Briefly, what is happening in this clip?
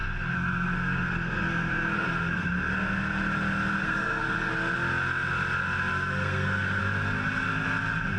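Hobby Stock dirt-track race car's engine at racing speed, heard from inside the cockpit, its pitch rising and falling again and again as the throttle comes on and off around the laps.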